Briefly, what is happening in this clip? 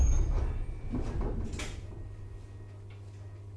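Passenger doors of an Abukuma Express AB900 series railcar opening at a station stop.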